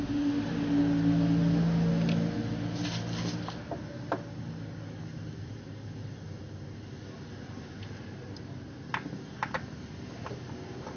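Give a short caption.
A motor vehicle's engine runs in the background.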